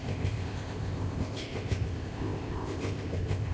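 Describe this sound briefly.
A freight train of hopper wagons rolls past close by: a loud, steady rumble of steel wheels on the rails, with a few faint clicks.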